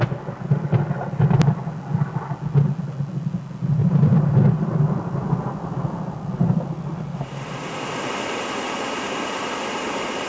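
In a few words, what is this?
thunder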